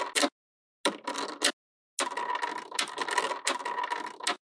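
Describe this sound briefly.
Small magnetic balls clicking and rattling against each other as they are handled and snapped into place. The sound comes in three bursts, each with a few sharp clacks, and there are gaps of dead silence between the bursts.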